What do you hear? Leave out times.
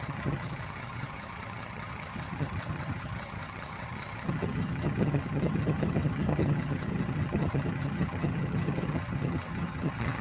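Scania 380 hooklift truck's diesel engine running while its hydraulic hook arm tips the container.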